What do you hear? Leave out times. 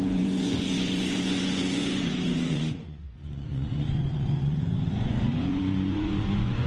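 V8 engine of a mini modified pulling tractor running flat out under load at a steady high pitch.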